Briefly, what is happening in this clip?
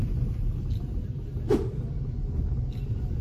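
Low, steady road and engine rumble of a moving car heard from inside the cabin.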